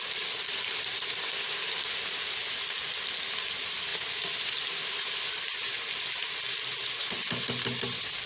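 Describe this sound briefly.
Besan-battered banana peel strips deep-frying in hot oil: a steady sizzle with scattered sharp crackling pops.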